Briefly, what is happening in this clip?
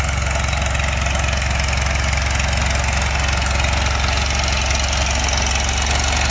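Farmall Super M tractor's four-cylinder engine running steadily.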